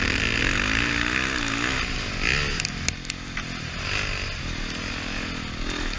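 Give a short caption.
Dirt bike engine heard from a helmet-mounted camera, its revs rising and falling over and over as the bike accelerates and shifts round a motocross track, with a steady rush of noise underneath.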